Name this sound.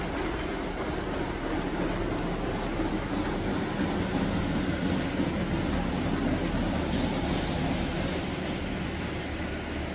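train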